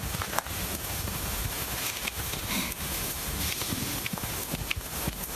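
Steady rain pattering, with many small sharp drop taps, and wind rumbling on the microphone.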